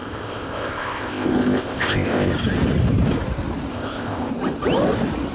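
Wind buffeting the microphone, with a loud low rumble about three seconds in and brief rising whines near two and five seconds in.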